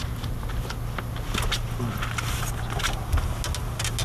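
Scattered light clicks and clinks of handling as a small bass is worked free of a topwater lure hooked in its gill, starting about one and a half seconds in, over a steady low hum.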